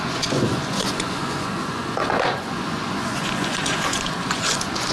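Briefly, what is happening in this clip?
Foil wrapper of a Marvel Eternals trading-card pack being torn open and crinkled.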